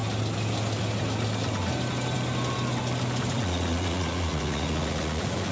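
Combine harvester running in the field: its engine and threshing machinery make a loud, steady noise, with a low drone that shifts in pitch a few times.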